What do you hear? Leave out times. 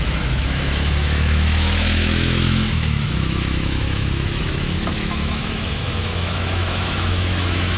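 Hot oil sizzling and bubbling steadily in a large wok as battered fruit fritters deep-fry, over a low rumble of motor traffic.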